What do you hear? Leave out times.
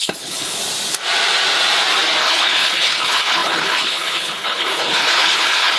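Steady hissing rush of a heat tool playing on the dented sheet-metal bed.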